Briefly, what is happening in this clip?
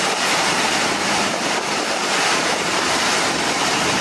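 Channy 930 combine harvester running steadily while cutting standing paddy: its engine and threshing machinery make a constant, dense mechanical noise.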